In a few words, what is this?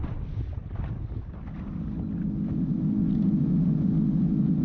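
boat motor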